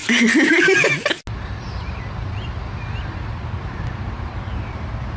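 A brief, loud vocal sound that wavers in pitch and ends abruptly about one and a half seconds in. Then a steady low rumble, with a few faint, short rising chirps.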